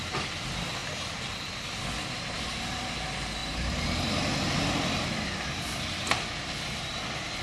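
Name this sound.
truck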